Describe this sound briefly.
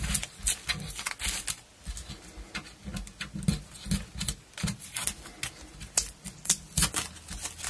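Frets on a taped-off maple guitar fingerboard being worked by hand: a rapid, irregular run of short scratchy rubbing strokes and small clicks, as in fret polishing.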